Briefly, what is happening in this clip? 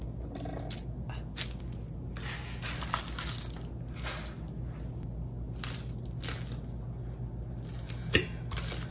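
Fork mashing and spreading avocado on toast on a plate: a long run of short scrapes.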